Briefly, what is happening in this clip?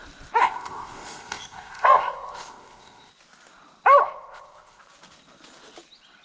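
Squirrel-hunting dog barking treed.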